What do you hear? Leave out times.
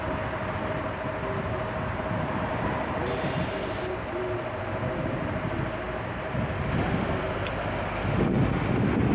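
Steady traffic noise of vehicles idling in a queue at a junction, with a faint steady hum.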